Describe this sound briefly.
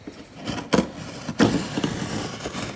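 Staples being pried out of a wooden canvas stretcher frame with a pointed metal tool: scattered sharp clicks and snaps as staples pop free, between short bouts of scraping of metal against wood and canvas.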